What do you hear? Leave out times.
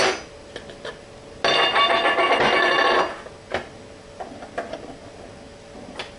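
Thin tin-can parts of a small camping stove being handled on a bench.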